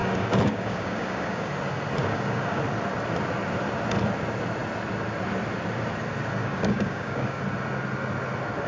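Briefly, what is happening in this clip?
Car engine and tyre noise heard from inside the cabin while driving at a steady cruise, with a low steady drone and occasional small rattles.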